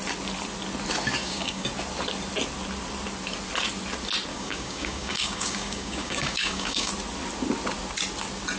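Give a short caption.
A person chewing and biting into a hot dog in a soft bun.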